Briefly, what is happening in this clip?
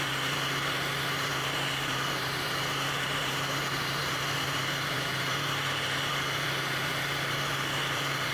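Industrial heat gun running steadily, its fan motor humming under a constant rush of blown hot air.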